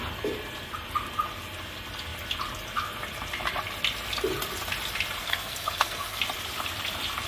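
Floured fish pieces deep-frying in hot oil in a pot: a steady sizzle with scattered crackles and pops.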